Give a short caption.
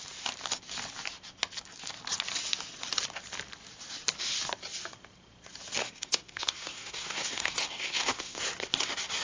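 Paper rustling and crinkling as the pages and paper pockets of a handmade junk journal are turned and handled. The rustling comes and goes irregularly.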